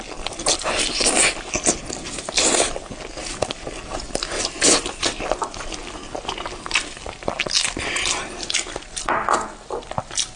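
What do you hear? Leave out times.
Close-miked eating: a person biting and chewing glazed braised meat rolls and pulling them apart with gloved hands, heard as many short irregular clicks and wet mouth sounds.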